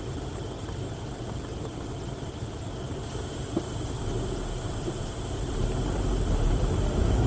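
Low engine and cabin rumble of a car heard from inside, idling at a standstill and then pulling away, growing louder over the last couple of seconds.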